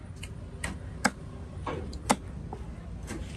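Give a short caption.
Heavy knife chopping fish into chunks on a wooden chopping block: sharp knocks at irregular intervals, about nine in all, a few of them much louder than the rest.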